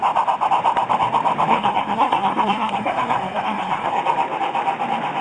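Model train running past: the locomotive's small electric motor whines steadily, with a rapid, even clatter of wheels on the track at about six beats a second. Both grow a little fainter near the end as the train draws away.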